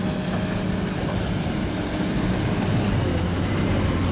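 Wheel loader's diesel engine running steadily as the machine pushes snow with a plow blade: a low engine drone that grows a little louder in the second half.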